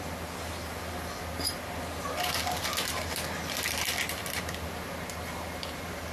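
Metal forks clicking and scraping against ceramic plates as chicken pieces are dredged in flour and lifted between plates: one sharp click, then a quick flurry of light clinks and taps, then a few scattered ticks.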